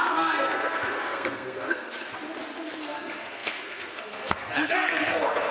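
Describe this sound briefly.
A basketball bouncing and thudding on a concrete court, with scattered impacts among players' shouts and voices.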